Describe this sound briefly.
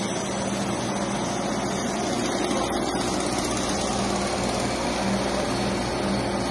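Kivertron LA-60T automatic heated washer running.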